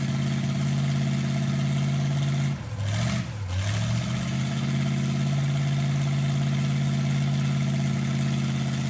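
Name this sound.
boat engine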